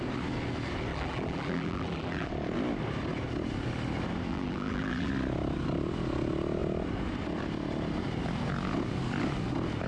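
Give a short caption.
Yamaha YZ450F dirt bike's 450 cc single-cylinder four-stroke engine running hard under a riding rider, revs rising and falling constantly as it is throttled through the woods loop.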